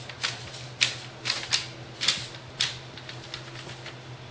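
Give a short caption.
Newspaper crinkling and rustling in short, irregular bursts as a kitten pounces on and scrabbles at it.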